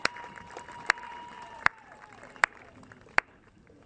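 A long, high-pitched cheer from the audience, held steady for about two and a half seconds and then falling away. Over it, five sharp, loud handclaps close by, evenly spaced a little under a second apart.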